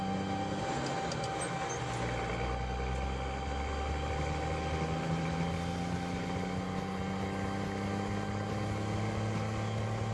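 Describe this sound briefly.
Cab-interior sound of a 1969 M35A2 army truck's multifuel turbo-diesel inline-six pulling away and accelerating.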